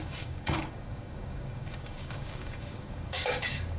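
A metal spoon clinks and scrapes briefly about three seconds in as ghee is spread on a paratha on the tawa, after a faint tap under a second in; otherwise quiet room tone.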